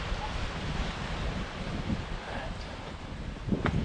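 Wind buffeting a GoPro's microphone: an uneven low rumble that swells and dips, with a short knock near the end.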